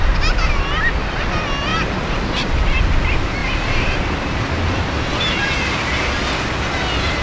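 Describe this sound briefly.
Seabird colony.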